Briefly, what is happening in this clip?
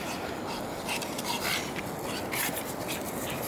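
Pugs playing and chasing each other, making short dog sounds, with a few short sharp scuffs over a steady background noise.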